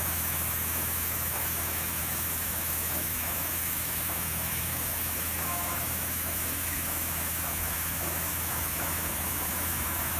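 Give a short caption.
Oasis Typhoon touchless car wash spraying a car with high-pressure water: a steady hiss of spray over a steady low hum.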